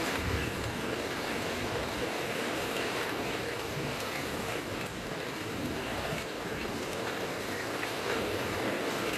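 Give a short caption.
Heavy rain falling on a corrugated metal roof.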